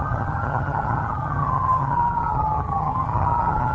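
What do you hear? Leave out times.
Emergency vehicle sirens wailing, their pitch sweeping up quickly and sliding down again over and over, with more than one siren overlapping, growing slowly louder over a low rumble.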